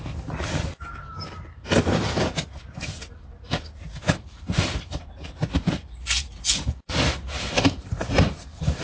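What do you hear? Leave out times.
Cardboard box handled and unpacked on stone paving.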